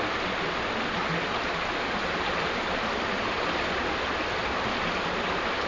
goebelsmühle, bridge, schlinder
Under a train bridge at the river Schlinder. The sound of the peaceful floating water. In the distance the sound of a lorry passing by.
Goebelsmühle, Brücke, Schlinder
Unter einer Zugbrücke am Fluss Schlinder. Das Geräusch des ruhig fließenden Wassers. In der Ferne fährt ein Lastwagen vorbei.
Goebelsmühle, pont, Schlinder
Sous un pont ferroviaire aux bords du fleuve Schlinder. Le bruit de l’eau qui s’écoule paisiblement. Dans le lointain, on entend un camion pass
Project - Klangraum Our - topographic field recordings, sound objects and social ambiences
8 August 2011, 19:24